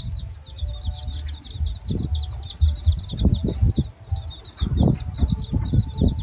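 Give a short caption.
A brood of chicks peeping all the time in quick high chirps, with a hen clucking in short lower calls now and then.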